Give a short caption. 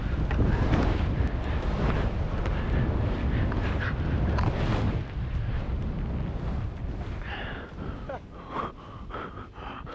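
Rushing wind on the microphone and skis hissing through deep powder snow during a fast downhill run. It is steady and loud for most of the run.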